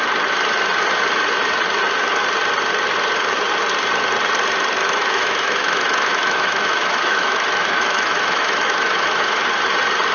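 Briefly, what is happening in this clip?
Film projector running steadily: a constant mechanical whir with a steady high tone.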